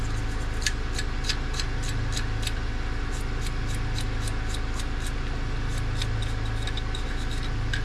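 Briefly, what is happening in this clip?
A sailboat's engine running with a steady low drone, heard from inside the cabin. Small clicks and taps come over it as the speed-log paddlewheel is handled and cleaned.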